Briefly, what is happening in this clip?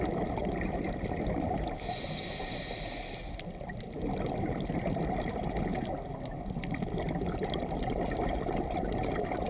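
Scuba diver breathing through a regulator underwater.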